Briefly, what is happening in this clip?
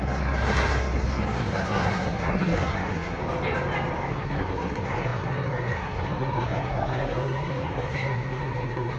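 Cabin sound of an Orion VII hybrid-electric transit bus riding in traffic: a steady low drone from the drivetrain with a thin, steady whine over it. Indistinct passenger voices sound in the background.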